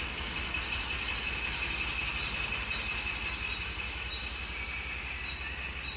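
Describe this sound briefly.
Outdoor ambience of a steady insect drone over a low rumble.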